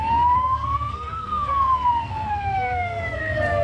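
A wailing siren. Its pitch rises for about a second and a half, falls slowly over the next two and a half seconds, and then starts to rise again near the end.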